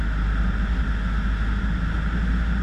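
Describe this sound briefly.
Light single-engine propeller aircraft's piston engine and propeller droning steadily over a constant rush of air, on a full-flap landing approach.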